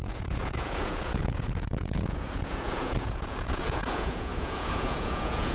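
Airbus A320-family jetliner on final approach with its landing gear down, turbofan engines giving a steady, loud jet noise, with wind buffeting the microphone.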